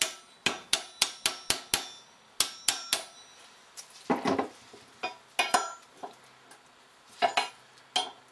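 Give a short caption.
Hammer blows on a steel punch, driving a stuck bearing off the shaft of a Lucas ACR alternator rotor.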